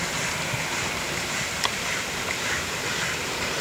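Steam-hauled passenger train behind a Pt47 2-8-2 locomotive rolling away: a steady rushing of wheels, steam and exhaust, with a single sharp click a little under two seconds in.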